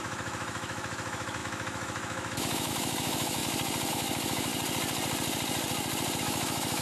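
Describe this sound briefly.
Small engine of a water pump running steadily, its sound jumping in level and tone several times.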